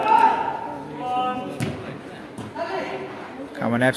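Mostly men's voices talking in a large covered hall, with a single sharp thump a little under two seconds in.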